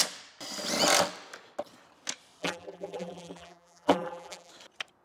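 Cordless driver running a screw home, stopping just after the start, then a second short run about a second in as a twist-lock inlet is fastened to a steel electrical panel. Then several clatters and knocks of the metal panel and tools being handled, the loudest about four seconds in.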